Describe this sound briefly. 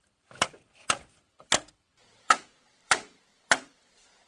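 Machete chopping wood.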